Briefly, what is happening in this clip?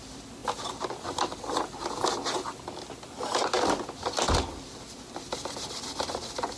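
A cloth wiping and rubbing over the plastic body of a Shark Vertex vacuum.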